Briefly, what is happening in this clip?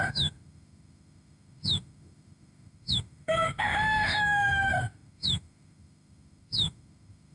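White-breasted waterhen (ruak-ruak) calling.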